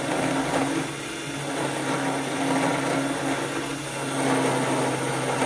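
Spindle driven by a 775 DC motor running a 10 mm end mill as it cuts into a metal cylinder: a steady motor hum under the noise of the cutter in the metal.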